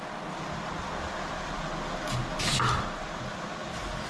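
A chef's knife cutting through food onto a wooden cutting board: one short cut about three-quarters of the way in, otherwise the quiet of a small room.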